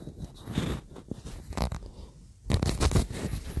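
Handling noise from a clip-on lavalier microphone being moved on a shirt: rubbing, crackling and scattered clicks as it is unclipped and re-clipped, with a louder cluster of scraping clicks about three quarters of the way through.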